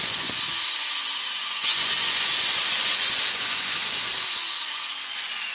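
Angle grinder's motor winding down at first, then switched on again about two seconds in, its high whine rising quickly to full speed, running for about two seconds and then released to coast down. It now starts and runs after a switch fault was fixed by bridging the power cord straight to the motor winding.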